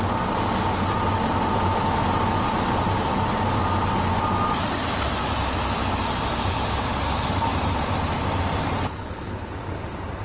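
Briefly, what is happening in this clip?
Ambulance idling.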